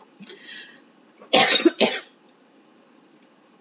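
A woman coughing twice in quick succession, about one and a half seconds in, from a tickle in her throat; a short, faint hiss comes just before.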